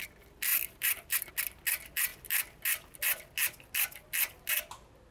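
Hand ratchet clicking about three times a second as it backs out the T30 Torx set screw that holds a brake rotor to the hub. The clicking stops about five seconds in.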